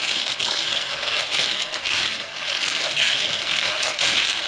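Hot Wheels battery-powered track booster whirring as small diecast toy train cars are shot through it and rattle around a plastic track, with many short clicks.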